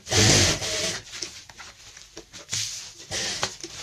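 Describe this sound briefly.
Rustling and crinkling of cloth layered over a plastic sack as the layers are lifted, turned over and smoothed by hand.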